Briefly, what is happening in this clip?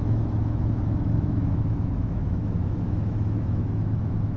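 Harley-Davidson V-twin motorcycle engines running at a steady cruise in a road tunnel, a continuous low engine note.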